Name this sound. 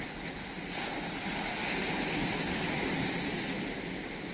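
waves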